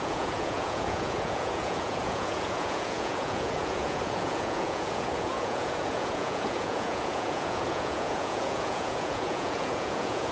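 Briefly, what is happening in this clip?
Steady rush of water from a FlowRider sheet-wave machine, its pumped sheet of water streaming up the ride surface without a break.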